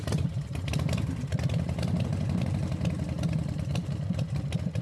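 Motorcycle engine idling, a steady low rumble with a rapid clatter, starting abruptly.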